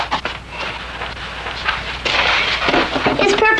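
A young girl's high voice asking a question near the end, after a few soft clicks and a short noise.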